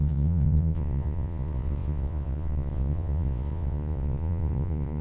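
Inside the cabin of a moving Volvo V40 T4 R-Design: a steady low rumble of engine and tyre noise. A steady low hum stops abruptly about a second in, and the rumble carries on evenly.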